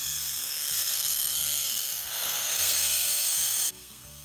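DeWalt angle grinder grinding into a weld on a steel hammer head, throwing sparks: a steady, hissing grind that gets louder about a second in and cuts off suddenly near the end.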